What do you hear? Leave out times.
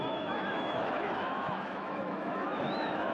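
Footballers shouting and calling to each other on the pitch, many voices overlapping, heard clearly because the stands are empty.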